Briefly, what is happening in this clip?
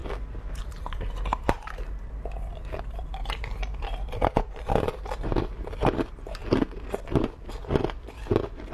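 Clear hard ice being bitten and crunched between the teeth, close to a clip-on microphone: a fast, irregular run of sharp cracks and crunches as the pieces are chewed up.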